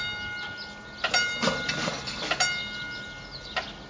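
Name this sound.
level crossing bell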